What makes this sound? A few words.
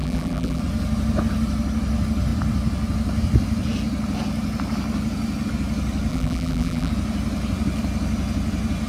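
vehicle engine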